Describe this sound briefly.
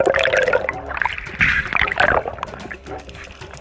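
Muffled underwater gurgling and bubbling with irregular knocks and bumps, picked up underwater through a dive camera housing.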